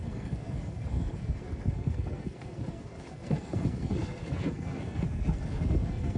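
Wind buffeting the microphone on a moving dog sled, with the low rumble of the sled running over snow behind the husky team. The rumble is uneven, rising and falling in gusts.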